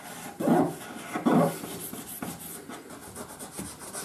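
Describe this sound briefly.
Cotton swab scrubbing along the edge of a Sony Xperia Z3's frame, a dry, scratchy rubbing in many quick short strokes, as adhesive residue and glass splinters are cleaned off with isopropanol.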